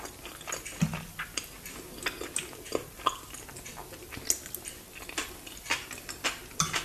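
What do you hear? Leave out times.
Close-miked chewing and biting of grilled lamb rib meat, with wet mouth clicks and smacks throughout and occasional taps of a plastic fork on a china plate.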